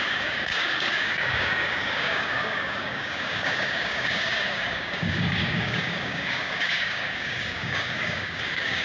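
Ice hockey play in a rink: a steady hiss of skates on the ice, with sharp clacks of stick and puck, the loudest two about a second and a second in, and a brief low thump about five seconds in.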